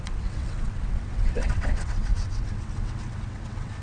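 Fillet knife cutting through a bluegill on a plastic fish-cleaning board, faint scraping and cutting under a low rumble of wind on the microphone that fades near the end.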